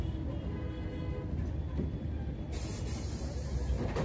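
City bus engine and road rumble from inside the moving bus in heavy traffic. About two and a half seconds in, a sudden hiss of air from the bus's air brakes lasts about a second, and a shorter hiss follows near the end. A faint high tone sounds in the first second and a half.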